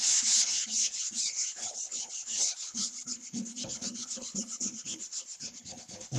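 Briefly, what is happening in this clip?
Sandpaper rubbed by hand over a flat wooden panel in quick, even back-and-forth strokes. There are two long spells with a short break between them.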